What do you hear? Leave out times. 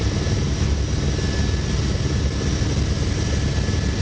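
Helicopter in flight heard from inside the cabin: steady, loud rotor and engine noise with a thin high whine running through it.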